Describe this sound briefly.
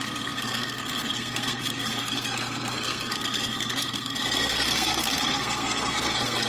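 Drill press motor running steadily while its bit drills holes into small wooden blocks.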